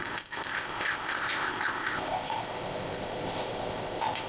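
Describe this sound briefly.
Small scissors snipping through the thin aluminium wall of a soda can along a marked line, giving irregular metallic crinkles and clicks as the can is turned and flexed in the hand.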